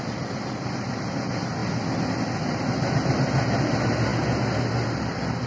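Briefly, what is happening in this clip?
Trains passing through a station.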